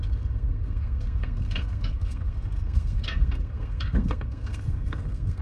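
Harness and trace chains of a pair of heavy horses hitched to a horse-drawn plough clinking irregularly as the horses shift in place, over a steady low rumble.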